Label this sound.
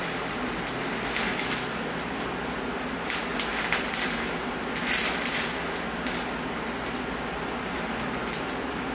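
burning chemical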